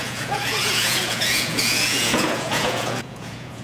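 Radio-controlled monster trucks racing: electric motors and gearboxes whining, rising and falling with the throttle, over tyre noise and voices in the hall. The sound drops off sharply about three seconds in.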